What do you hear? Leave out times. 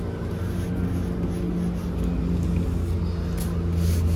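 Clutch pencil lead scratching on paper in short repeated strokes, drawn on a clipboard.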